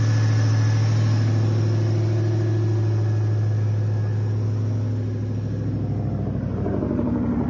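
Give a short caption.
Roush-supercharged Ford 5.0 Coyote V8 idling with a steady drone.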